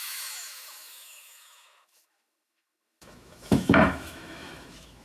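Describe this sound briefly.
Table saw running with a steady whine while its blade cuts through a wooden leg post held upright in a sled jig.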